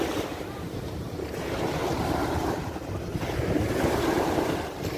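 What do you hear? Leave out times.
Small waves breaking and washing up onto a sandy shore.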